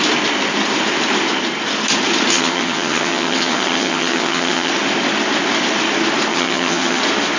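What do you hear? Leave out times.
A K'nex robot arm's plastic gears and chains running through a joint-by-joint test program: a steady mechanical rattle with a few sharp clicks.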